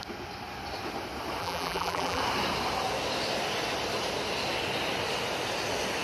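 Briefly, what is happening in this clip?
Metro-North M8 electric commuter train passing at speed on wet track.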